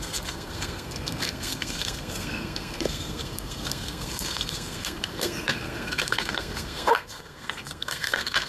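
Hands handling a small cardboard box insert from a phone box: light rustling with scattered sharp clicks and taps, which bunch together in the second half.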